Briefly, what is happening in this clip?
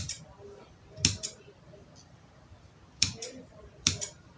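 Large tailor's shears snipping off the excess ends of lace sewn onto an organza strip.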